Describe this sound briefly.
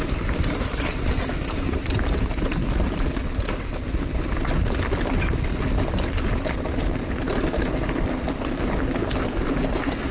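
Mountain bike being ridden on a dirt trail: a steady low rumble from the tyres and ride, with frequent sharp clicks and rattles from the bike.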